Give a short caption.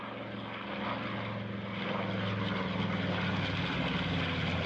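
North American B-25 Mitchell's twin radial engines and propellers running loud in low passes over the airfield, the engine note sweeping as the bomber goes overhead.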